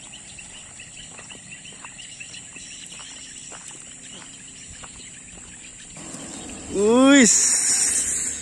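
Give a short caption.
Insects chirring steadily in the grassland, with the scattered crunch of footsteps on a sandy dirt track.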